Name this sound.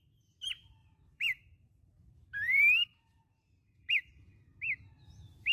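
babbler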